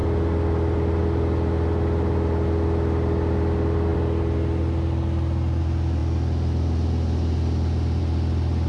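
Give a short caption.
Cabin noise of a 1975 Mooney M20F in flight, heard from inside the cockpit: its 200 hp four-cylinder Lycoming IO-360 engine and propeller make a steady low drone.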